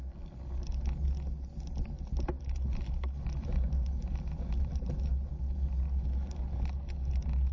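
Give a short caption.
Bike-mounted action camera riding a cyclocross bike over a bumpy dirt and grass course at about 10 mph: a steady low rumble of wind and tyre noise, with frequent sharp rattles and knocks as the bike jolts over the rough ground.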